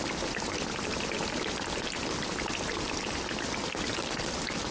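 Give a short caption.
Wood fire crackling in a small camp stove, with food bubbling in the pot on top.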